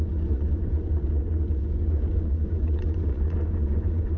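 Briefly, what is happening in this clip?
Steady loud rumble of wind buffeting the microphone on a bicycle descent, with rolling tyre and road noise underneath.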